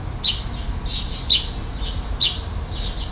The sound of birds, in the park